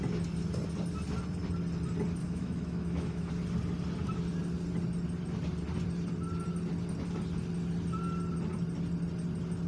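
Commuter train's steady low engine drone and running noise heard from inside the passenger coach, with a few short faint high squeaks in the second half.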